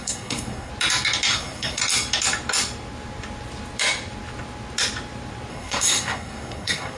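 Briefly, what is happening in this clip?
Irregular sharp metallic clicks and clinks of a wrench working the bolts of a wheelchair's wheel-lock bracket as they are tightened, some in quick clusters, with short pauses between.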